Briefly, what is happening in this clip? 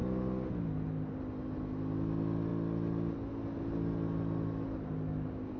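Aprilia Tuono 660's parallel-twin engine pulling through the gears, its note climbing and dropping sharply at each upshift.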